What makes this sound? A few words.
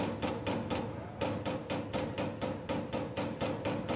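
punch press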